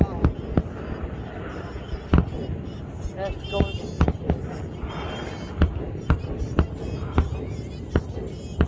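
Aerial fireworks shells bursting in a display. The bangs come as a quick run of four in the first second, then one every half-second to a second or so.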